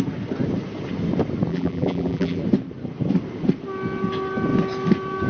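Passenger coach wheels clattering over rail joints in an uneven run of knocks. About three and a half seconds in, a train horn sounds one steady note for about two and a half seconds.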